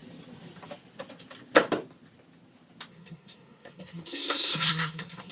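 A sharp wooden knock about one and a half seconds in, then a cordless drill running as its bit bores into a pine frame rail, the motor note dropping about half a second after it starts.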